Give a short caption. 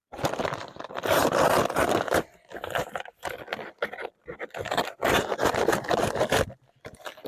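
A large bag of granulated sugar being cut open at the top and pulled apart by hand: irregular bursts of tearing and crinkling, with short pauses between them.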